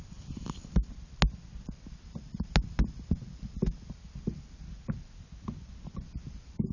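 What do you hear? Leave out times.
Muffled underwater rumble heard through a cell phone sealed in a waterproof pouch, with irregular sharp clicks and soft thumps: water moving against the pouch and the pouch being handled.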